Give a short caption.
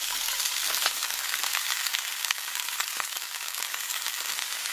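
Sliced cabbage, green onion and squash sizzling steadily in a griddle pan on a portable butane stove.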